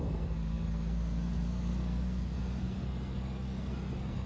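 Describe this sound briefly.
Heavy truck's diesel engine running steadily while pulling uphill, heard inside the cab.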